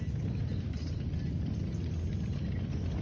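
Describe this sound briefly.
Several cruiser and touring motorcycles riding slowly past one after another, their engines making a low, steady rumble.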